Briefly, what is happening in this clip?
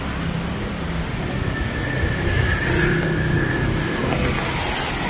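Road traffic on a city street: a steady wash of engine and tyre noise with a low rumble.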